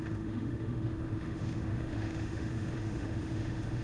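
Steady low background hum with a faint held tone, and a couple of faint light clicks of a fork against a plate.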